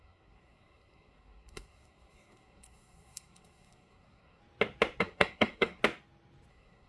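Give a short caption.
Trading cards being handled on a tabletop.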